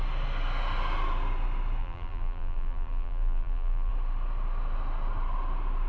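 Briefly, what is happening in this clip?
Motorcycle engine idling with a steady low hum while stopped in city traffic.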